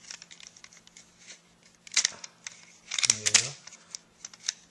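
Plastic Transformers toy figure and its accessories being handled: scattered light clicks and rustling, with two louder clattering clusters about two seconds and three and a half seconds in.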